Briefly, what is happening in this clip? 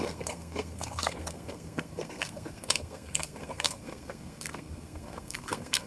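Close-miked chewing and crunching of fried Filipino street food, with many small wet mouth clicks.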